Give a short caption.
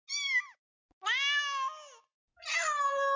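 Domestic cat meowing over and over, about fourteen meows.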